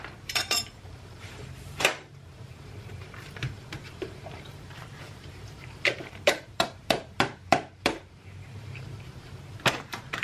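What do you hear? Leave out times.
Close-miked eating sounds.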